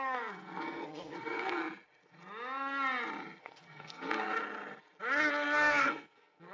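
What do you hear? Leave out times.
Two domestic cats yowling in a fight: a string of long, drawn-out caterwauls that rise and fall in pitch, about five in all.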